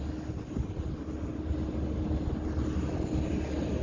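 Parked jet airliner's turbine running steadily: a constant high whine over a low drone.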